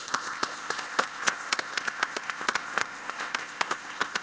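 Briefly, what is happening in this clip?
Audience applauding, with many loud, sharp individual claps standing out above the crowd's clapping.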